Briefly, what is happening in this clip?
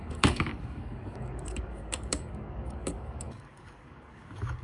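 Light metallic clicks and clinks of typewriter parts being handled and worked with pliers, scattered irregularly.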